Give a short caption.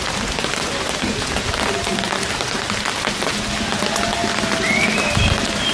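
Campfire of wood and paper crackling in a metal fire pit: dense, irregular sharp snaps and pops over a light hiss.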